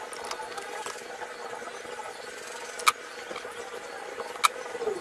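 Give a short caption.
Hands handling an amplifier board, wires and a wooden speaker box on a workbench: scattered small clicks and taps.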